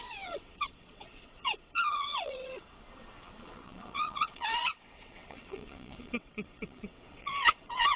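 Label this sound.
dog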